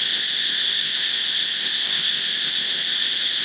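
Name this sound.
insects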